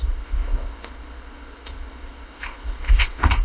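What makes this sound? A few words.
computer keyboard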